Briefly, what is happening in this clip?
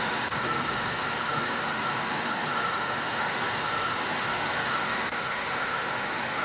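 Horizontal band sawmill running, its band blade cutting lengthwise through a large hardwood log: a loud, steady sawing noise with a faint whine.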